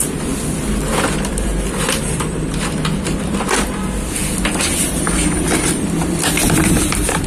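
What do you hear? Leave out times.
Irregular clicks and light knocks of hands handling plugs and cables.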